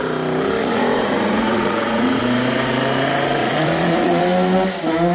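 Kawasaki KX65 dirt bike's 65cc two-stroke single-cylinder engine revving hard as the bike pulls away, its pitch climbing, with a brief dip about four and a half seconds in before it climbs again.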